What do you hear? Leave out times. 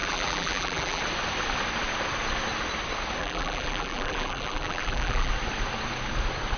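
Pondless waterfall.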